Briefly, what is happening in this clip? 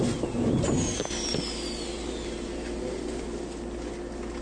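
Shinano Railway electric train heard from inside a carriage.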